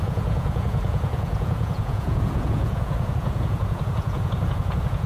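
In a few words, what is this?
motor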